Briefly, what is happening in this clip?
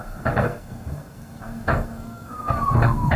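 Gondola cabin's grip and carriage rolling over the sheave wheels of a lift tower.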